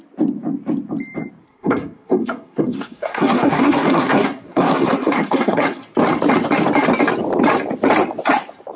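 A group of children beating drums: a few separate strokes at first, then, about two and a half seconds in, a loud, fast, continuous drumming din with a brief break, dying back to scattered beats near the end.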